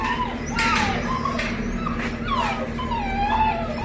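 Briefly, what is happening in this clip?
Great Pyrenees puppies whining and whimpering: a string of short, high, wavering cries, one after another.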